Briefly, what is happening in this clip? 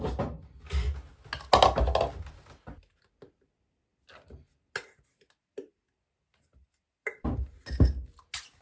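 Kitchen handling sounds: irregular knocks, thuds and rustling as things are taken out of a cupboard and set down on a wooden counter.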